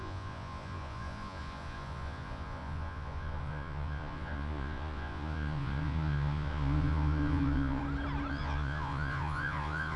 Paseo de la Reforma - Eje 1 Poniente Bucareli, Juárez, 06600 Ciudad de México, CDMX, Mexiko - Paseo de La Reforma Nte
Quite normal city traffic
22 April 2016